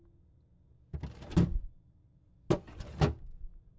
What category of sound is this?
Sound effects > Objects / House appliances